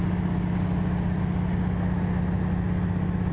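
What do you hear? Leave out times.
De Havilland Canada DHC-2 Beaver's Pratt & Whitney R-985 nine-cylinder radial engine and propeller droning steadily in cruise flight, heard from inside the cockpit.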